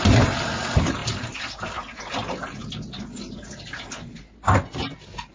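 Kitchen tap running into a stainless-steel sink while a glass bowl is rinsed under it; the water fades out about three seconds in. Knocks of the bowl and colander against the sink come near the start, about a second in, and loudest about two-thirds of the way through, followed by a few light clicks.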